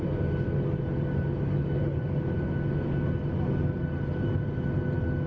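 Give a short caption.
Cabin noise of a Boeing 737-800 taxiing, heard from a window seat over the wing.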